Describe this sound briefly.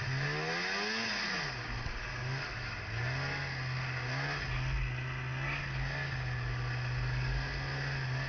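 Polaris Indy Trail 500 snowmobile's two-stroke engine running under throttle through powder snow, its pitch rising and falling with the throttle.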